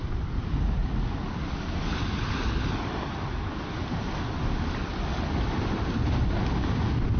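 Wind buffeting the microphone with a low rumble, over a steady wash of sea surf that swells briefly about one and a half seconds in.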